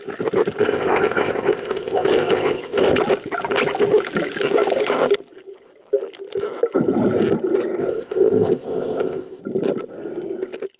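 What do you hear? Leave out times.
Underwater gurgling and bubbling with many sharp knocks and scrapes, over a steady low hum.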